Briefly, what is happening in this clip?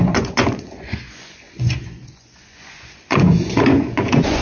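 Metal tongs clicking and clattering as wet items are lifted from a plastic bowl and set into the coals of a metal wood stove, in several short bursts.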